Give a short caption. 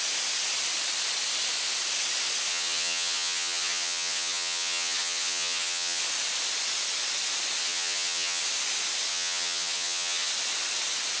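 Dry ice blaster spraying compressed air and dry ice pellets through its nozzle.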